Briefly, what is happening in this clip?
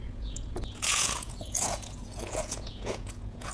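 A person biting and chewing a crisp piece of food.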